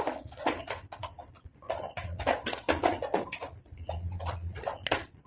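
Handling noise close to the microphone: many short, irregular taps, clicks and rubbing sounds as a hand moves near and against the recording phone.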